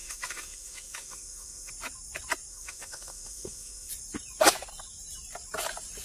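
Light scattered clicks and rustles of a long egrek harvesting pole being worked up into an oil palm's fronds, with a sharper knock about four and a half seconds in, over a steady high hiss.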